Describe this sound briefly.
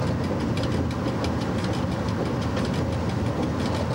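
FS E.656 electric locomotive hauling a train along the line at speed: steady running noise of wheels on rail and traction equipment, with fine clicks throughout.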